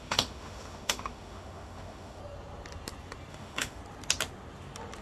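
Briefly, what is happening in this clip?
Firewood crackling in a wood-burning stove: sharp, irregular pops and snaps, about a dozen.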